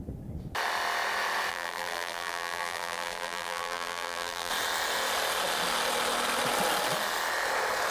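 Reciprocating saw cutting through a wooden framing beam. It starts suddenly about half a second in, runs steadily through the cut, and stops just before the end.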